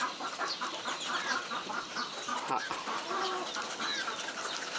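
Chickens clucking in a farmyard, with a run of short, repeated calls and one loud, short call about two and a half seconds in.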